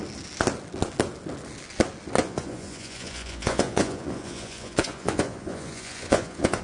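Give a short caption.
A ground-launched consumer firework barrage firing shot after shot.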